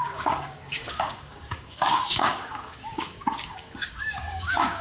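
Handball rally: a series of sharp slaps as a small rubber handball is struck by hand and rebounds off the wall and the court, irregularly spaced, the loudest about two seconds in and again near the end.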